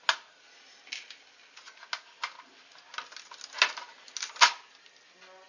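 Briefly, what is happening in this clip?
Small screwdriver working the screws inside an opened Asus F540S laptop, giving a handful of sharp, irregular clicks and ticks against the screws and plastic chassis.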